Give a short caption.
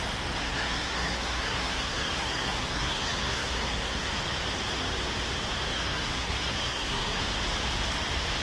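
Steady heavy rain, an even hiss that holds the same level throughout, with a low rumble beneath.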